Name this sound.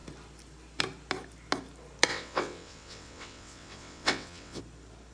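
spatula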